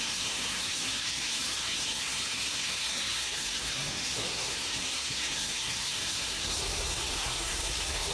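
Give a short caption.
Simulated thunderstorm: a steady rain-like hiss.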